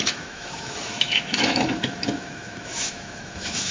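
Small diecast metal toy trucks being handled on a wooden tabletop: a few light clicks and knocks as they are set down, then soft scraping and rubbing as they are slid into line, with a brief brushing hiss about two and a half seconds in.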